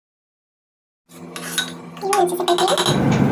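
Silence for over a second, then a quick run of light clicks and clinks from a spoon against the bowl while curd is whisked, followed by a low steady background hum.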